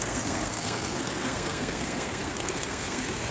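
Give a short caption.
Row of fountain jets shooting up and splashing down into a shallow water channel: a steady rush of falling, splashing water.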